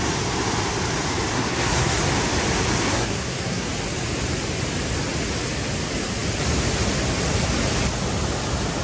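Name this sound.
waterfall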